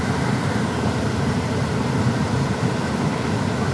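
Small waterfall pouring into a pool: a steady, even rush of falling water with no change.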